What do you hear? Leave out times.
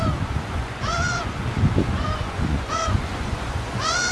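Ivory-billed aracari giving its soft 'sweet noise', a contented call made while its head is scratched.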